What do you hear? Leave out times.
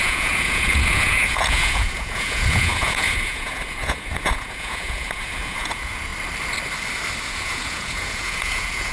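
Wind buffeting an action camera's microphone over the rush of a kitesurf board skimming the water.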